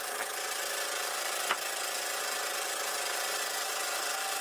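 1906 Fritz Neumeier toy steam engine running steadily under steam, an even continuous hiss and whirr, with one sharp click a little under two seconds in.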